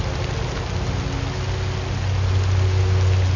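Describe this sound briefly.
Rain falling on leaves and brush, a steady hiss with scattered drop ticks, over a low steady hum.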